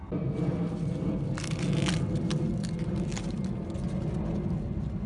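Maize leaves rustling and crackling as a green ear of corn is twisted and snapped off its stalk, with a cluster of sharp snaps between about one and three seconds in. A steady low hum runs underneath.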